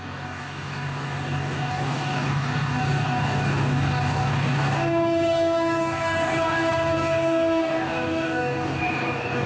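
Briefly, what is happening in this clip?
FEPASA diesel locomotive D2363 approaching and passing under power.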